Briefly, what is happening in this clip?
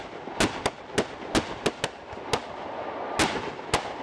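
Fireworks going off.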